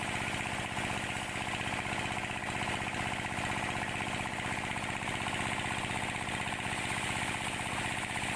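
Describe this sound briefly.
Band sawmill running continuously as it cuts jabon logs into boards, a steady, unbroken machine noise that stays at the same level throughout.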